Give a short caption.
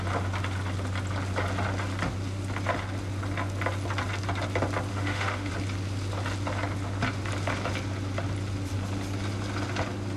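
Heavy diesel earthmoving machinery running steadily under a continuous crackle and clatter of stones being moved.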